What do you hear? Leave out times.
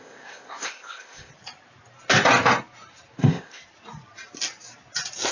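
Trading cards being handled: a few short rustles and light taps as cards are flicked through and set down on piles on a glass counter.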